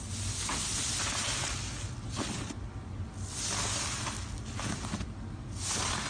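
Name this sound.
slime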